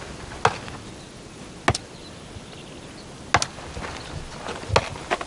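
Four sharp knocks spaced a little over a second apart, the third one doubled.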